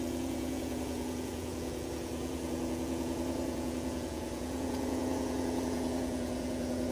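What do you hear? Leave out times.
Ford Mustang GT350-based race car's V8 idling steadily as the car rolls down a trailer ramp, its exhaust smoking.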